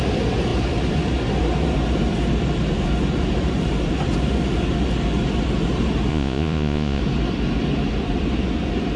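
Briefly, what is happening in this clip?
Steady low rumble of a car rolling slowly and idling, heard from inside the cabin.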